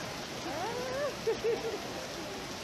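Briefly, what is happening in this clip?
Heavy downpour: a steady hiss of rain pouring onto flooded streets and roofs.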